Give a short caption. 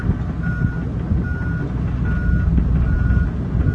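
Komatsu D65PX crawler bulldozer's diesel engine running.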